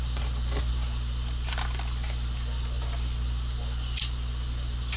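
Bald eagle working nest material, with faint rustling and crackling of dry grass and sticks and one sharp snap about three and a half seconds in, over a steady low hum.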